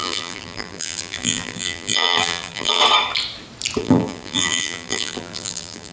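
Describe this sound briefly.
Metal cutlery clinking and scraping on a ceramic plate as a knife and fork cut roast chicken and a spoon scoops gravy: irregular taps and scrapes, some clinks ringing briefly.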